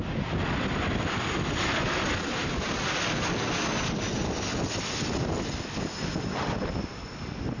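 Bombardier Dash 8 Q400 turboprop airliner passing low overhead on landing approach. Engine and propeller noise swells as it nears, is loudest as it passes overhead around the middle, then eases as it moves away, with a high whine falling slowly in pitch. Gusty wind buffets the microphone throughout.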